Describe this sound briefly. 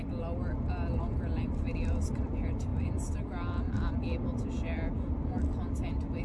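A woman singing inside a moving car's cabin, her wavering voice over the steady low rumble of road and engine noise.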